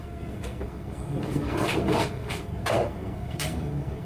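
Thin plastic sheets and parts of an opened LED TV's backlight being handled: scattered light clicks and taps with a brief rustle, and a sharper knock about three seconds in.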